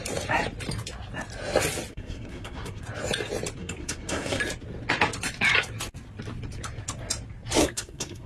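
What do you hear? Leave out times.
Noodles being slurped from a cup of instant rice noodles.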